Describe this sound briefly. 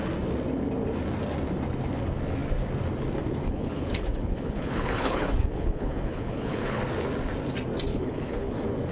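Strong wind buffeting the microphone.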